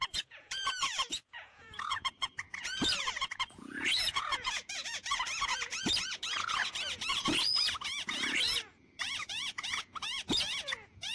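Layered recordings of swamphen, rail and crake calls (mandar, tikusan and sintar) played as a bird-hunting lure. The quick, squeaky, arched notes overlap densely, with a few abrupt cuts where the loop is edited.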